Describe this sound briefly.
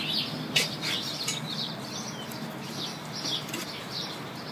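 Small birds chirping rapidly and continuously in the background.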